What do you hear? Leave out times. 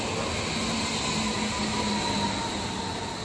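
Double-deck Intercity 2 electric train (Stadler KISS) passing close by.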